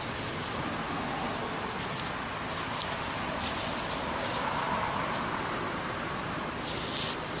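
Insects calling in a steady, high-pitched drone over a low background hiss, with a few faint clicks.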